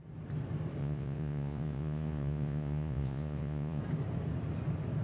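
Steady road and engine noise inside a car driving on a highway: a low rumble with tyre hiss, fading in over the first half second.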